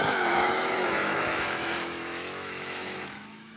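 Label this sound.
car engine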